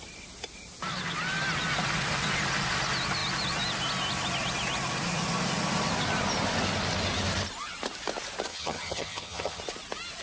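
Outdoor ambience with birds chirping over a steady background, starting abruptly about half a second in. About seven and a half seconds in it changes to sparser short knocks and brief calls.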